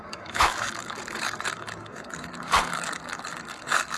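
Clear plastic packaging bag crinkling and crackling as it is handled, with two loud sharp cracks, about half a second in and near the three-quarter mark, and a smaller one near the end.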